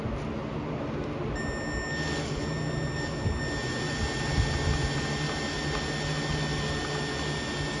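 Cordless drill running slowly with a 7/64 bit, cutting into the soft aluminium plug over the air-fuel mixture screw of a Harley-Davidson CV carburetor. It makes a steady low motor hum, joined by a steady high whine about a second in.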